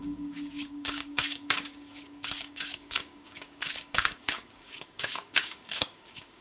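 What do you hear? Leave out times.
Tarot cards being shuffled by hand: a long run of irregular quick taps and slaps of the cards.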